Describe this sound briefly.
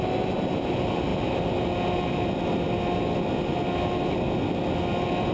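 Radio-controlled model airplane's motor and propeller running at a steady pitch in cruising flight, heard from a camera on the plane, with airflow rushing over the microphone.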